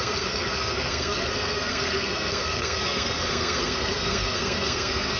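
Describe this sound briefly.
A pot of dal (lentils) boiling on the stove, a steady, even hiss with froth rising on the surface.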